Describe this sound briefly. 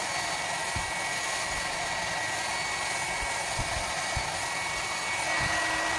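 Compact handheld hair dryer switched on, blowing steadily with a rush of air and a high motor whine.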